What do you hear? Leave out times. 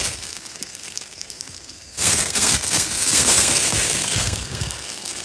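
Crinkling and rustling handling noise as a freshly caught loach is set firmly in its container.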